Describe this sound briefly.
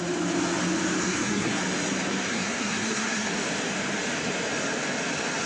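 EP07 electric locomotive and its Intercity passenger coaches passing through the station.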